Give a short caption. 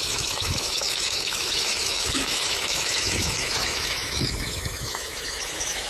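Sausages sizzling in a frying pan over a gas canister camping stove.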